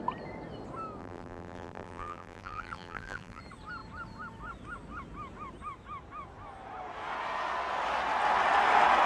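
Birds chirping in a garden, one calling a quick run of short repeated notes, about five a second. From about six and a half seconds in, the noise of a large crowd swells up and becomes the loudest sound.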